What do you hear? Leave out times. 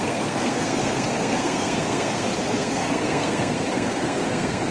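Mountain stream cascading over boulders: a steady, unbroken rush of water.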